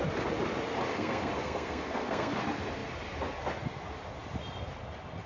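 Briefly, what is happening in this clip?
Passenger coaches of an express train rushing past at speed, wheels clattering over the rail joints with a steady rumble.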